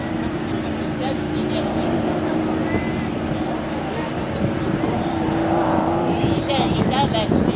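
A steady engine hum holding one pitch for about seven seconds, then stopping, over outdoor voices and chatter.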